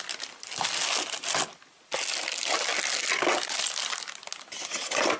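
Packaging crinkling and rustling as items are unpacked from a box, in irregular handfuls with a brief pause about one and a half seconds in.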